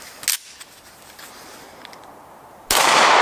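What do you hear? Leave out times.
A 9mm Taurus G3-series pistol firing.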